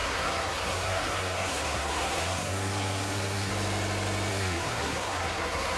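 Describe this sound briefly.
Pickup truck's rebuilt engine idling steadily.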